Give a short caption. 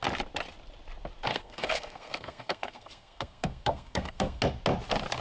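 A sheet of heavy kraft paper crinkling and rustling as it is pressed against a plank wall.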